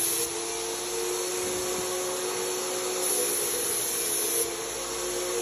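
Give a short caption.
HVLP turbine paint sprayer running with a steady whine and a rush of air through the hose. The spray gun's hiss switches on and off several times as the trigger is pulled and released.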